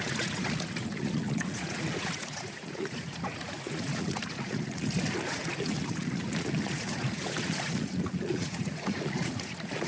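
Water sloshing and lapping against the hull of a small Walker Bay dinghy under way, with wind on the microphone.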